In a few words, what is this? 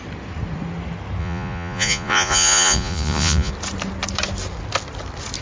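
foil pan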